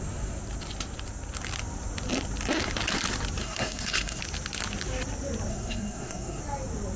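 Packaging being handled: a couple of seconds of crinkling and tearing noises starting about two seconds in, against near silence.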